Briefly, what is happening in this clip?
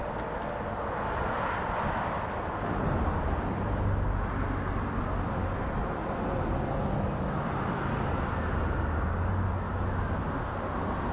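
Car driving along a road, heard from inside: a steady rush of road and wind noise over a low engine hum that rises and falls a little.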